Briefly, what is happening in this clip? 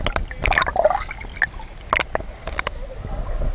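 Muffled gurgling and bubbling water heard through a camera held under water.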